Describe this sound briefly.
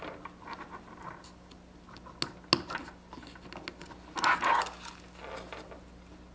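Clicks, taps and small knocks of parts being handled on a wooden toy-car chassis and workbench.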